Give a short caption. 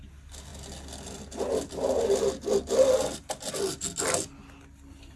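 A heat-erasable fabric marking pen scratching across cotton fabric along the edge of a clear quilting ruler. It comes in two stretches.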